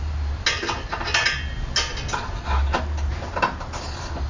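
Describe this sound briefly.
Irregular light metallic clinks and knocks as an exhaust tailpipe and its hanger bracket are handled and shifted by hand, with dull low bumps in between.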